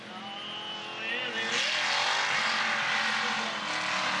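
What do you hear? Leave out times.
Mega truck engine revving up as it climbs a dirt hill.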